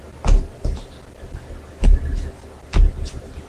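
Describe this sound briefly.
Angel oracle cards being handled and laid out on a plastic tablecloth.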